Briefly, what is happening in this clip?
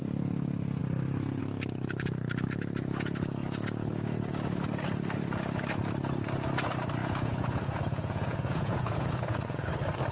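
Small vehicle engine running steadily, its pitch shifting a little.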